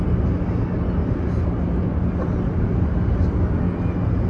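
Steady low rumble of ambient noise from a large crowded mosque, with a faint steady hum.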